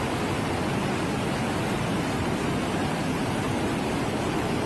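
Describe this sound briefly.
Muddy flash-flood water rushing steadily.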